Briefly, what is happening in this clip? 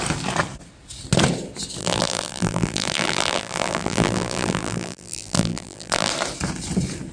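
Blocks of gym chalk crushed and crumbled in the hands: irregular crunches, some sharp and loud, over softer crumbling and crackling as the chalk breaks into powder and crumbs.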